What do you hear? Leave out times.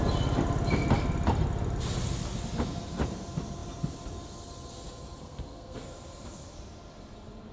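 Electric commuter train running past on the tracks, its wheels clacking over rail joints with thin squealing tones, fading steadily as it moves away.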